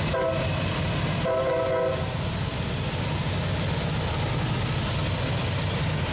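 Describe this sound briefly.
Norfolk Southern diesel locomotives hauling a loaded ballast train upgrade: a steady low engine drone.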